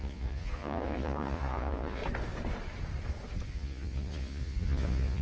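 Wind buffeting the microphone and a steady low rumble of a mountain bike rolling fast down a rocky dirt trail, with scattered sharp rattles and knocks as the tyres and bike go over rocks; the rumble grows heavier near the end.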